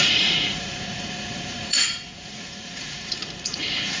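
A metal teaspoon clinking against a stainless steel saucepan: sharp clinks at the start and one louder clink about two seconds in, then only faint small sounds.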